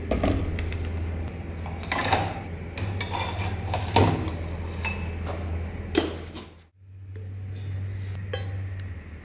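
Metal dagger parts clinking and knocking against jars as they are handled and lowered into a jar of liquid: about five separate clinks over a steady low hum. The sound drops out briefly about six and a half seconds in.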